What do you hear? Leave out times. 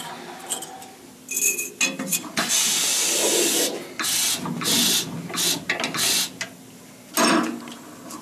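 A 70-degree bowl hog cutter spinning in the VGS-20 machine, rough-cutting metal out of the intake valve bowls of a 454 big block Chevy cylinder head with a loud, steady cutting chatter.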